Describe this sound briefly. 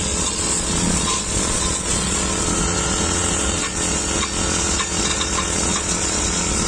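Backpack brush cutter fitted with a metal blade, its small engine running steadily at high revs as the blade cuts grass and weeds along a concrete curb.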